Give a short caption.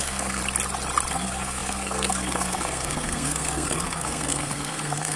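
Shallow water trickling steadily down a flat rock channel and spilling into a still pool, a soft, even trickle.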